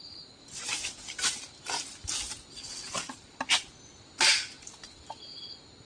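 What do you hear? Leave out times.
Machete blade chopping into green bamboo.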